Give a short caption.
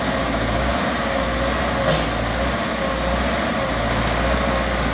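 Backhoe loader's diesel engine running steadily at low revs, with a faint high whine above it that wavers slightly in pitch.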